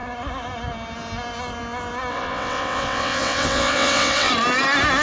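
Enforcer Stingray RC hydroplane racing across the water at speed, its motor giving a steady pitched whine that creeps up in pitch and grows louder as the boat approaches, the pitch warbling near the end.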